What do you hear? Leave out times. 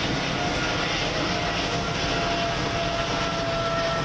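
Jet aircraft engine noise on an airport apron: a steady rumble with a thin, high whine that slowly falls in pitch.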